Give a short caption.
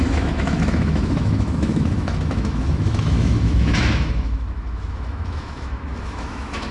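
Low rumble of a train on nearby tracks.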